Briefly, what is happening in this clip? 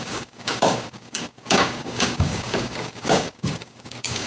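Irregular knocks and clunks from handling the case of a Digitech 2120 rack-mount guitar effects processor as it is turned around and set down on the table.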